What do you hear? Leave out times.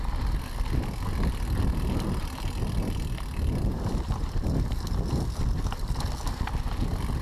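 Mountain bike ridden over a dirt and stony trail: low wind rumble on the microphone, with tyre crunch and small clicks and rattles from the bike.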